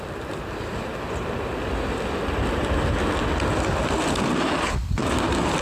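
Skate wheels rolling fast on rough asphalt, a rumble that grows steadily louder as speed builds, with a brief break about four and a half seconds in.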